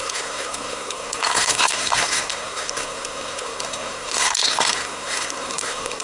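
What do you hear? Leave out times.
Small plastic circuit board assembly handled by hand and pulled apart: three short bursts of clicks and crackles, a little apart, from plastic parts and the board.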